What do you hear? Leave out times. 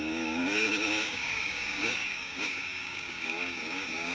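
Off-road enduro motorcycle engine revving up and down continuously while riding a rough trail.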